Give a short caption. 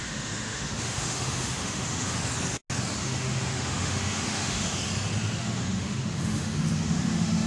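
Steady road traffic of cars, trucks and motorcycles passing.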